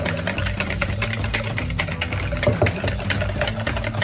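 Wire balloon whisk beating a thin liquid in a plastic mixing bowl: a fast, even run of clicks as the wires strike the bowl's sides, several strokes a second.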